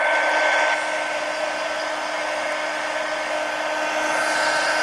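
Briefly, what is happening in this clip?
Handheld heat gun blowing hot air to dry wet paint.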